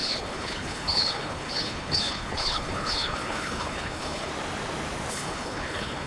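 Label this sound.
bird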